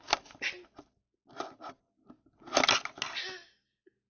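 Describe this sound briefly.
Handling noise close to the microphone as the camera is gripped and repositioned by hand.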